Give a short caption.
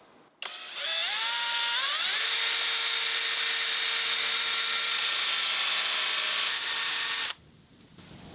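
Electric drill boring a 35 mm concealed-hinge cup hole in a cabinet door.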